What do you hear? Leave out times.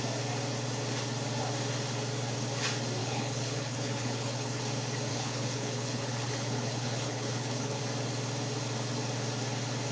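Steady low hum of a small electric motor, with a couple of faint clicks.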